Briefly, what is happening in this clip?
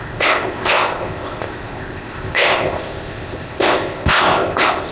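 Baseball bat hitting balls in batting practice.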